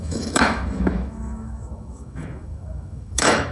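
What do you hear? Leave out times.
Small metal parts of an antique magnifying glass frame being handled and set down on a wooden workbench: scattered light clicks and clinks, about a dozen at irregular intervals.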